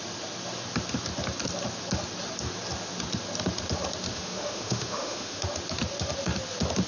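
Typing on a computer keyboard: irregular key clicks starting about a second in, over a faint steady hiss.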